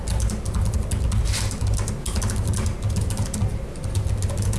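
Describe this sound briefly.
Typing on the keyboard of a 2023 Lenovo ThinkPad X13 laptop, whose keys have 1.5 mm of travel: a continuous, irregular run of quick key clicks with a steady low hum beneath.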